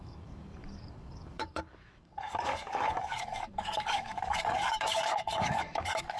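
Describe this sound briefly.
A metal spoon scraping and clinking around the inside of a small metal camping frying pan.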